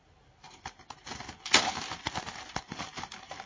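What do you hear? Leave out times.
Rapid clicking and rattling of a bird's wings and feet beating against a wire cage trap, in uneven flurries with short pauses.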